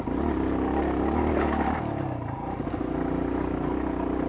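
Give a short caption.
Dirt bike engine running steadily on a trail, its pitch rising and dipping a little as the throttle is worked.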